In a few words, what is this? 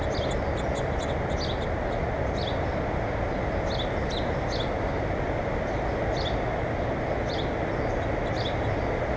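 bird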